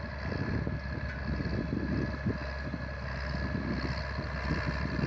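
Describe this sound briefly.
IMT 5106 tractor's diesel engine running steadily under load as it pulls a disc harrow across ploughed ground, getting gradually louder as it draws near.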